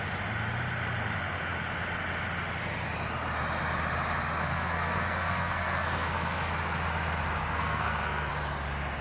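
Off-road 4x4's engine running steadily as it drives across a muddy field, a low even drone.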